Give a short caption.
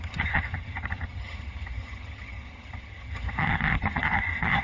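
A small racing trimaran under sail: a steady rush of water and wind on the deck-mounted camera's microphone.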